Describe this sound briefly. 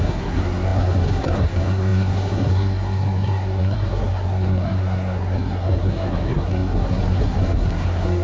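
EGO Power+ LM2135SP 56 V battery self-propelled lawn mower running steadily with a deep electric motor and blade hum while cutting thick grass and weeds.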